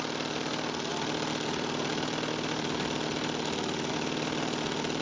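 A small engine idling steadily at an even speed.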